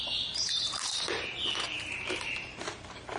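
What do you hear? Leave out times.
Close-miked mukbang eating: a man chewing and sucking up rice.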